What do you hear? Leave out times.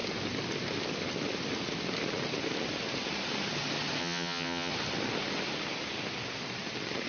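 Heavy rain pouring steadily onto a road and pavement.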